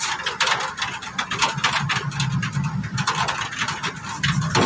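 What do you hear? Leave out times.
Heavy rain falling during a thunderstorm: a steady hiss dense with fine ticking drops.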